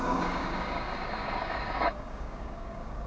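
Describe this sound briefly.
A passing car's engine heard from inside a stopped car.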